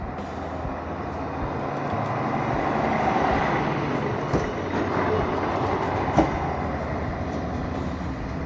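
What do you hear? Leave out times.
ČD Class 809 diesel railcar passing close by and moving away, its engine running and its wheels rolling on the rails.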